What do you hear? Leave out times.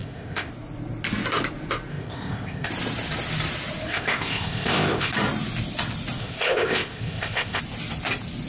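Kitchen handling sounds: clinks and knocks of a metal teapot, kettle and tea glasses, with water poured from an electric kettle making a steady hiss.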